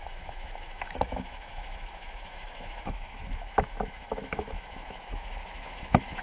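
Muffled underwater sound: a low steady hum with scattered knocks and clicks, the sharpest about five and a half seconds in.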